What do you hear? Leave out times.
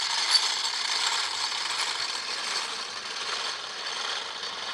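Hand-cranked coir rope-spinning wheel and its gears running steadily as the coconut-fibre yarn is twisted.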